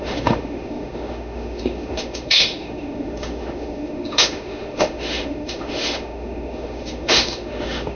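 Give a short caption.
Wooden chopsticks clicking and tapping against a thin plastic takeout bowl while food is picked out and eaten: about eight scattered sharp clicks, four of them much louder than the rest.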